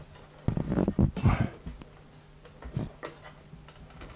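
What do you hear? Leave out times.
Handling noise: Pilea leaves and stems brushing and tapping against the camera as it is pushed in among the plant. Scattered short clicks.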